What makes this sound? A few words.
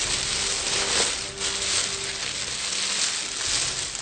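plastic bag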